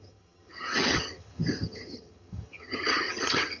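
A man breathing heavily close to a headset microphone, with a strong breath about a second in and another near the end, and a single sharp click shortly before the end.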